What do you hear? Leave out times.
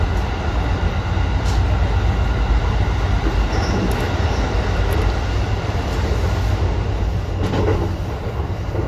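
Electric commuter train running through a tunnel, heard from the driver's cab: a steady, heavy rumble of wheels and running gear on the rails.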